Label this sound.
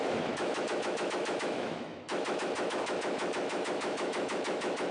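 rifle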